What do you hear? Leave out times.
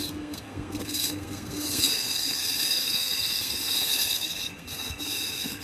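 Wood lathe running, with a hand-held turning tool scraping into a large spinning wooden blank.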